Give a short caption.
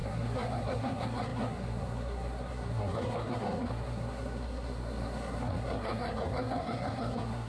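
Diesel engine of a single-drum road roller running steadily as it rolls across grass turf.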